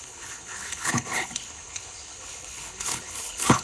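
Machete chopping through tuna onto a wooden board: a couple of heavy chops about a second in and a louder one near the end.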